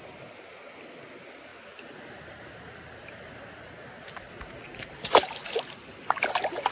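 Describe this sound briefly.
Steady high-pitched drone of insects over a faint rush of moving water.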